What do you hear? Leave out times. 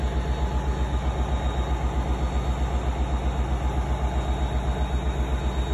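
NJ Transit Multilevel commuter train moving past close by: a loud, steady low rumble with a fast regular throb.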